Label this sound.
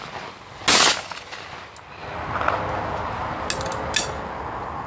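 shotgun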